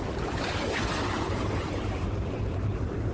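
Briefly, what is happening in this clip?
Sea waves washing over rocks at the foot of a seawall, a steady rushing of water.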